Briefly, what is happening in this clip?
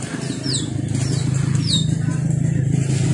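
Birds chirping: a handful of quick, high calls that drop sharply in pitch, over a steady low hum.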